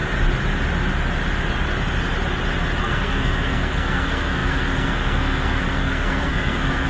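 Steady low machinery drone and rumble, with a steady hum joining about three seconds in.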